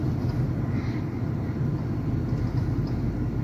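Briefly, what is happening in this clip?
Steady low rumbling background noise with a few faint ticks scattered through it and no distinct event.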